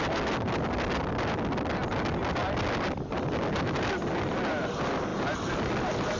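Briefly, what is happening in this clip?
Steady rushing noise of wind on the microphone over distant race-car engines.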